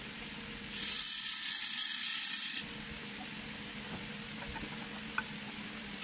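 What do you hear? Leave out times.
A gouge cutting the outside of a spinning wooden bowl blank on a wood lathe.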